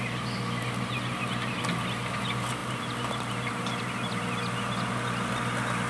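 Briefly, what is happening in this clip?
Steady low engine hum of a loader working in the distance.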